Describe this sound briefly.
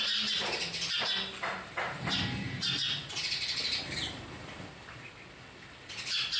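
House sparrows chirping: many short, high chirps in quick clusters.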